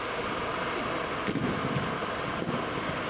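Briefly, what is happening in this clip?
Fireworks display.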